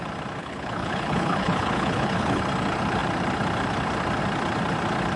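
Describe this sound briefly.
Detroit Diesel 12.7-litre inline-six diesel in a Freightliner Century Class semi truck, idling steadily.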